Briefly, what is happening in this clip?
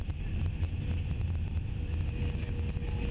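Airbus A320 cabin noise on final approach: a loud, steady rumble of engines and rushing air with a steady engine whine.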